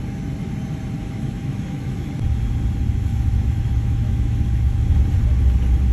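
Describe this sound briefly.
Jet airliner's engines heard from inside the cabin.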